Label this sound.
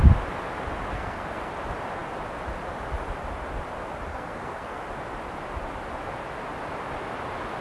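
wind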